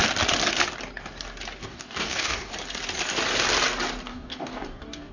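Plastic packaging crinkling and clicking as a PVC figure is handled out of its wrapping, in two bouts of rapid rustling that die away about four seconds in.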